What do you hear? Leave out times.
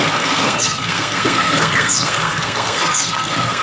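Water pouring from an inlet pipe and splashing steadily into a koi pond. Short high chirps sound now and then over the splashing, with a faint steady whine underneath.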